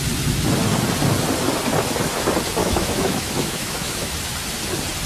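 Steady heavy rain falling, with thunder rumbling low underneath.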